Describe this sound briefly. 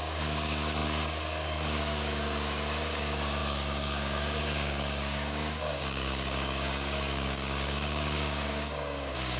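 Swaraj 855 FE tractor's three-cylinder diesel engine running at high revs under heavy load, straining to pull a stuck, loaded trolley.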